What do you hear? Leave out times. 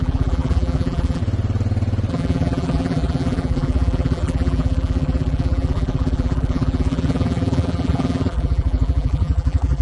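A small engine running steadily at low speed, a continuous low hum whose tone shifts slightly a few times.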